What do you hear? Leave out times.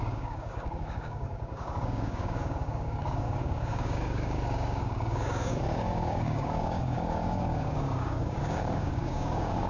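Motorcycle engine running as the bike is ridden over a rough dirt track, heard close up from the rider's position.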